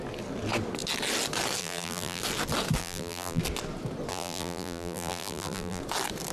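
Adhesive tape on a boxing glove's wrist being torn and peeled off by hand: a run of rasping rips and crinkles, loudest about a half to one and a half seconds in, with a couple of dull knocks about two and a half seconds in.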